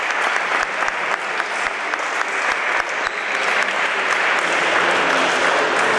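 Applause: many hands clapping steadily, with a few sharper, louder claps standing out.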